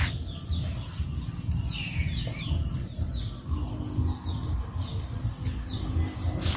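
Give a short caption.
Garden ambience of small birds chirping over and over in short, falling notes, over a steady high-pitched whine.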